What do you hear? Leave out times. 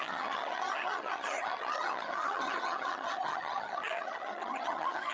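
A group of men laughing together.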